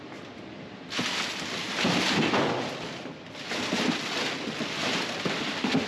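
Large clear plastic bag crinkling and rustling as it is pulled and handled. The rustling starts about half a second in, is loudest around one and a half seconds in, and has a short lull past the middle.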